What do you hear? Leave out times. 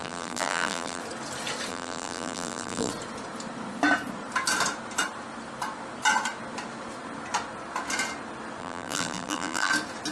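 Dishes and utensils clinking and clattering in a kitchen: a string of irregular knocks, several with a short ring.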